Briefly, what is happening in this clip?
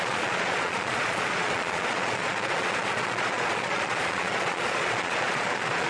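Steady rushing of water spilling down a concrete dam face and churning over the shallow river current below it, an even noise with no breaks.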